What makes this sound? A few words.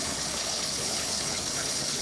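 background hiss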